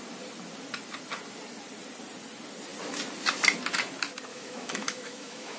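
Scattered clicks and taps of tools and small parts as an air rifle's trigger group is taken apart, over a steady low background noise. The clicks come thickest in the middle, with one sharper click near the end.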